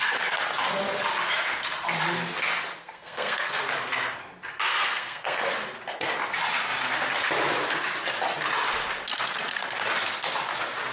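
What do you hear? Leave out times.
Backgammon checkers and dice clacking on the board as a game of long nardy is played: a busy run of sharp clicks and short clatters.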